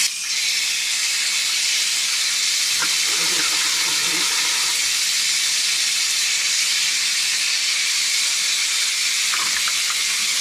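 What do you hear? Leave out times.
Water running steadily from an outdoor wall tap into a tiled washing trough as someone washes their face.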